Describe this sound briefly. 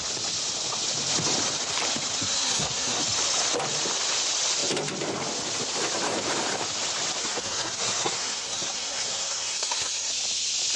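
Water splashing and stones crunching underfoot at a rocky river's edge, with irregular knocks and crackles over a steady rush of noise.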